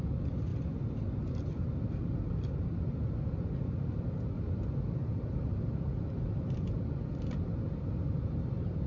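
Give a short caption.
Steady cabin noise of an Airbus A320-216 in flight, heard from a window seat over the wing. It is a deep rumble of the CFM56 engines and rushing air.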